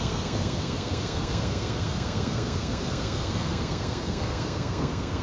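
Water pouring over a low dam's spillway into the river below: a steady, even rush of falling water with no break.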